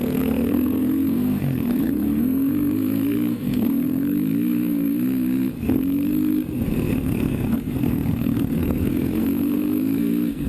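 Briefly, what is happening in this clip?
KTM 500 EXC single-cylinder four-stroke dirt bike engine ridden under throttle, heard from the rider's helmet: its pitch climbs and drops back over and over as the rider accelerates, shifts and rolls off, with short lifts of the throttle a few times.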